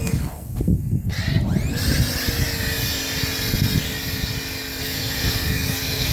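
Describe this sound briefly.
Electric pressure washer pumping soap through a foam cannon: a short burst.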